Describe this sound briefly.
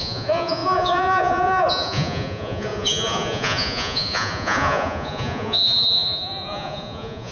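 Echoing gymnasium sounds between volleyball rallies: players shouting calls, short high squeaks of sneakers on the hardwood court, and a ball bouncing on the floor.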